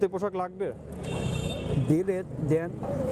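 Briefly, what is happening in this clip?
A voice speaking in two short bursts over a steady bed of road traffic noise, with a brief thin high-pitched tone between them.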